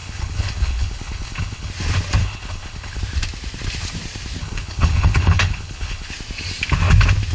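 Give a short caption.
Cessna 180 ski plane's piston engine running at low power, heard from inside the cabin.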